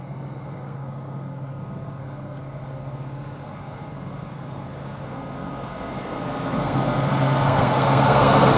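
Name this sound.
freight train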